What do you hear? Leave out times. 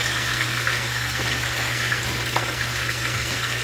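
Steady sizzling hiss of food frying in a skillet on the stove, over a low steady hum.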